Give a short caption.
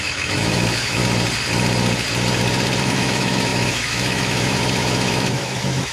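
Stihl FS55 string trimmer's small two-stroke engine catches from a pull start and runs, with several brief dips and stumbles, unable to rev up. The engine is losing power, and the cause turns out to be a plugged spark arrestor in the exhaust.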